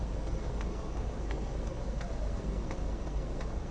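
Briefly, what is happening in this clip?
A car's turn-signal indicator ticking steadily inside the stationary car's cabin, over a low steady hum.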